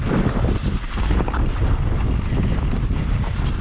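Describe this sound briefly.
Wind buffeting the microphone on a mountain bike's handlebars during a fast descent, with the knobby tyres rumbling and the bike jolting and rattling over a rough dirt track.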